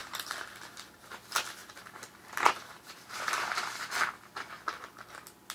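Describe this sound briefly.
Clear plastic zip-top bag and folded paper crinkling and rustling as papers are pushed into the bag, faint and on and off, with a few sharper crackles.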